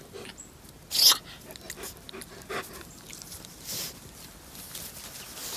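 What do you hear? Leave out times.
Two small dogs gnawing and tugging at a stick on grass.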